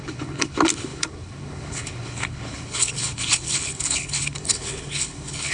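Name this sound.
stones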